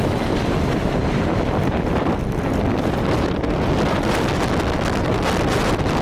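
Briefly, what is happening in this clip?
Jet blast from a Boeing 747-400's four engines at takeoff: a loud, steady rush of jet engine noise and blasting wind buffeting the microphone.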